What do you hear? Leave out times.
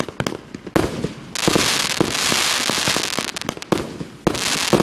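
Multi-shot consumer fireworks cake firing a rapid, continuous series of shots: launch thumps and aerial bursts one after another.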